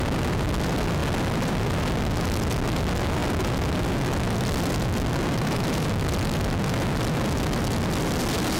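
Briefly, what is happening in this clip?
Onboard sound of a radio-controlled model airplane in flight: its propeller and motor running under heavy wind buffeting on the microphone, loud throughout.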